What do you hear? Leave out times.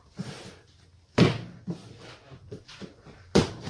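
Yeast dough being kneaded by hand on a countertop.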